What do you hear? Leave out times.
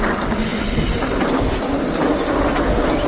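Trek Remedy 8 full-suspension mountain bike riding down a dirt singletrack: knobby tyres rumbling over the ground, with frequent clicks and rattles from the chain and frame over bumps, and wind buffeting the microphone.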